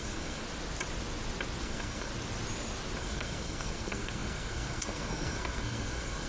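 Steady low background noise with about eight light, irregularly spaced clicks, the sharpest a little past halfway, and two faint short high chirps.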